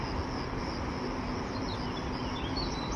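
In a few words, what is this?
insects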